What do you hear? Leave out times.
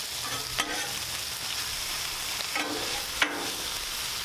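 Bacon and hash browns sizzling steadily on a hot steel flat-top griddle.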